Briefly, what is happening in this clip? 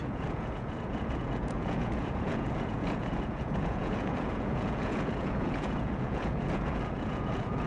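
Car driving on a mountain forest road, heard from inside the cabin through a dashcam: steady road and tyre noise over the engine's hum, with scattered small clicks and knocks throughout.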